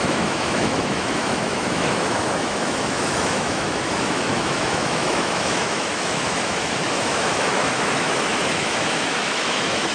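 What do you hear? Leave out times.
Ocean surf breaking and washing on the beach.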